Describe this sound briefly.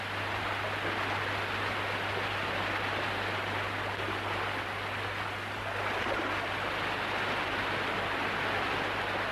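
Sea water washing and splashing against a submarine's side.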